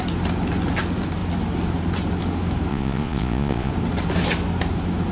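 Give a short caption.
Cardboard box and packaging being handled and opened: scattered small clicks and rustles.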